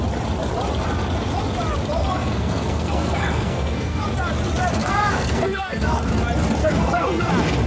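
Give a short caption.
Drag-racing cars' engines revving hard.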